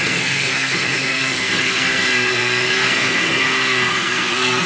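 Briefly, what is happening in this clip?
Milwaukee 4-1/2-inch small angle grinder cutting through a metal threaded rod (all thread), its motor pitch wavering under load.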